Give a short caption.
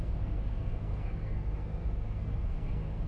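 Steady low drone of a Volvo FH 460 lorry's 13-litre straight-six diesel cruising, with tyre and road noise, heard from inside the cab.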